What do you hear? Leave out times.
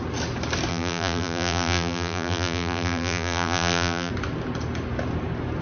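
Potato chips crunching as they are chewed, with the foil chip bag crinkling.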